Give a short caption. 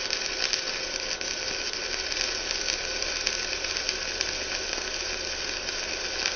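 Stick (arc) welding with a NANYA mini inverter welder: the electrode arc gives a steady crackling sizzle as a 2.5 mm rod burns down at about 160 amps.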